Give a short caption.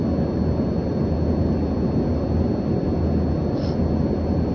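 Steady jet cabin noise inside an Embraer ERJ-145: the hum of the rear-mounted Rolls-Royce AE 3007 turbofans blended with a rush of air.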